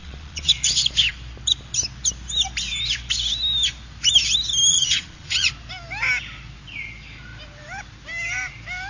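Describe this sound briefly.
Macaque monkeys calling.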